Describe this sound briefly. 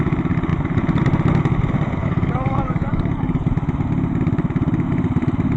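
Small single-cylinder go-kart engines running steadily through open header exhausts: a ported 5 hp Briggs & Stratton and a 6 hp Tecumseh.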